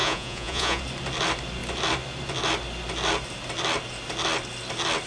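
A 360K 5.25-inch floppy disk drive rasping in an even rhythm, about two short scraping strokes a second, as it struggles and retries formatting a disk. The owner takes this to be more than likely a bad disk.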